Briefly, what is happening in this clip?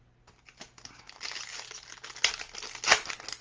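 Plastic wrapper of a Panini Chronicles football card pack crinkling as it is torn open and the cards are pulled out, with a few sharp crackles among the quieter rustling.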